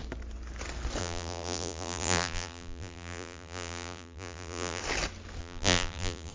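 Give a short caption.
Tissue paper rustling and crinkling in a shoe box as the wrapping is folded back.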